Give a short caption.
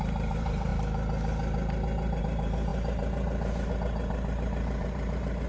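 Nissan Figaro's 1.0-litre turbocharged four-cylinder engine idling steadily. A few sharp clunks break in.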